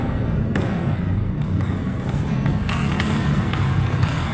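Table tennis rally: the ball clicks sharply off the paddles and the table about every half second to a second, over a low steady hum.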